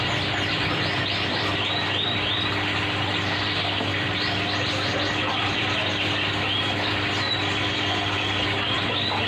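Aquarium air stone bubbling steadily over a low steady hum, with small birds chirping repeatedly in quick runs of short notes in the background.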